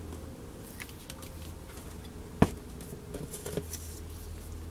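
Small plywood parts and a plastic wood-glue bottle being handled: light scattered clicks and taps, with one sharp knock a little past halfway, over a steady low hum.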